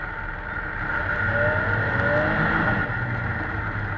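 Motor vehicle engine running while driving over snow, growing louder about one and a half seconds in, with faint rising and falling tones in the middle.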